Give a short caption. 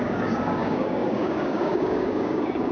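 Cedar Point & Lake Erie Railroad narrow-gauge steam train rolling steadily along its track, heard from an open-sided passenger car, with people talking all around.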